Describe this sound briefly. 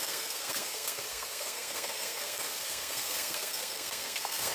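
Dry palm-leaf thatch rustling and crackling as bundles of leaves are handled and laid on a bamboo roof frame, with scattered light taps.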